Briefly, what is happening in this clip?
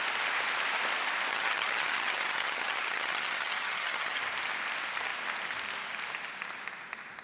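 Concert-hall audience applauding, starting abruptly and holding steady.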